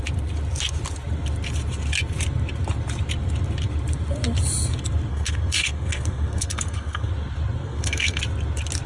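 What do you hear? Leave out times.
Clear plastic wrap on a small cardboard toy box crinkling and crackling in short, irregular bursts as it is handled and peeled off, over the steady low rumble of a car interior.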